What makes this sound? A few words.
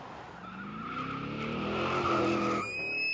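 car crash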